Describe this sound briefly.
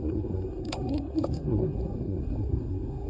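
Wind buffeting the microphone of a camera on a moving bicycle, over the rumble of tyres rolling on asphalt.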